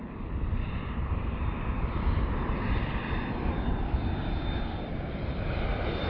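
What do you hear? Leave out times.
McDonnell Douglas MD-82 airliner's two rear-mounted Pratt & Whitney JT8D turbofans on landing approach.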